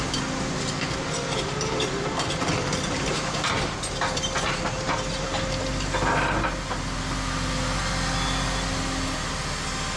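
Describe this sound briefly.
Cat 335 excavator's diesel engine running steadily under hydraulic load while it backfills with gravel.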